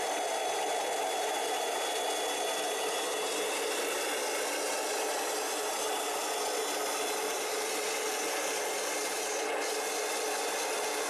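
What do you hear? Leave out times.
Wood chips sliding and scraping out of a model tipper trailer's raised aluminium body into a pile, a steady scraping hiss.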